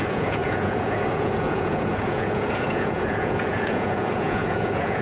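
Burning car: a steady hiss and crackle of the fire, with a few faint sharp pops.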